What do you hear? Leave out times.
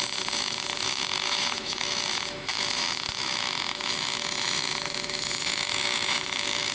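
MAG (gas metal arc) welding arc burning steadily on a pipe weld: a continuous crackling hiss with a few sharper pops, over a faint steady hum.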